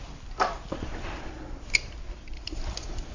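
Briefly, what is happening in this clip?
Small metal parts clicking and tapping as a CNC aluminium pedal is fitted to an electric unicycle's pedal hanger with washers, a pivot rod and a screwdriver.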